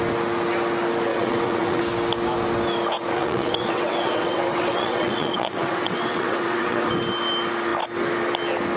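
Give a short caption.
Fire apparatus engines running steadily, an even drone with a strong steady hum.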